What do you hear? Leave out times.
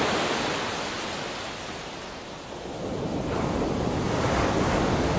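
Ocean waves gently crashing and washing on a shore.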